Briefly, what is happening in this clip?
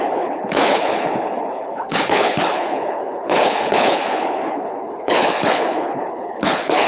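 Consumer aerial repeater cake firing.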